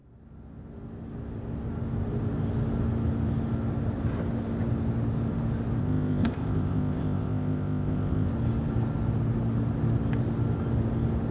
대한민국 서울특별시 서초구 방배5주택재건축지역 - Bangbae 5th Deconstruction Zone, AC Outdoor Unit
Bangbae 5th Deconstruction Zone, AC Outdoor Unit
방배5주택재건축지역 에어컨 실외기